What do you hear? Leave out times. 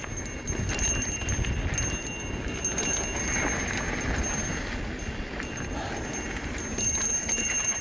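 Trek Fuel EX 7 mountain bike coasting fast down dirt singletrack: wind buffets the microphone with a low rumble while the bike's freehub ticks and the frame and parts rattle over the trail.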